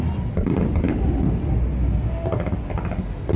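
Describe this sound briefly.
Fireworks bursting at a distance: irregular dull booms over a steady low rumble.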